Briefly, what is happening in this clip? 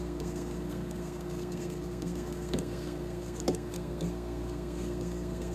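Everyman Grafton mechanical pencil writing on paper: faint lead scratching with small scattered ticks as letters are formed, over a steady low hum.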